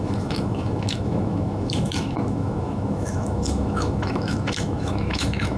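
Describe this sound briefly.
Close-up mouth sounds of someone chewing soft mango jelly: irregular wet clicks and smacks.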